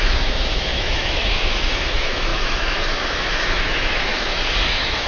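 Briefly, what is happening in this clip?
Steady rushing hiss of a Starship prototype venting propellant on its launch pad during propellant loading, swelling and easing in patches, with a low rumble underneath.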